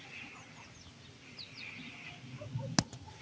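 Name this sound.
bird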